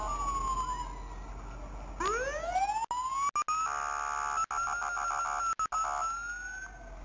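Fire engine siren sounding as the truck passes: a tone falling away early on, then a steep rising wail about two seconds in. A horn blasts over it for a couple of seconds, broken into several short blasts, before the siren rises and falls again near the end. The recording cuts out for split seconds a few times.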